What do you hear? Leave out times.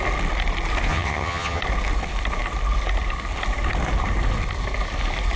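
Tyres rolling steadily over a gravel dirt track, with a constant crackle of small stones under them and a low rumble of wind on the microphone.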